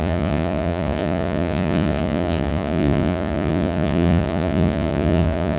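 Model railroad tank cars rolling slowly along the track: a steady low rumble with a steady hum and scattered light clicks of the wheels on the rails.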